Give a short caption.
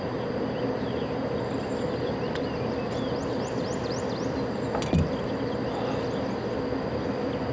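Steady outdoor ambience.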